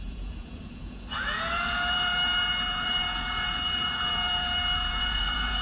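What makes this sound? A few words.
cordless drill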